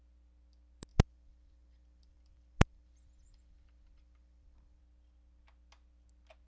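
Computer mouse clicks: a quick double click a little over half a second in, a single sharp click about two and a half seconds in, and a few faint ticks near the end, over a steady low hum.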